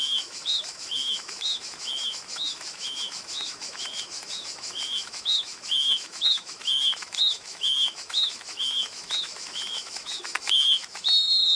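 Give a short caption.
Wildlife ambience. A steady rushing noise.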